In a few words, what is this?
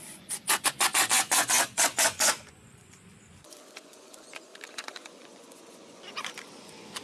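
ratchet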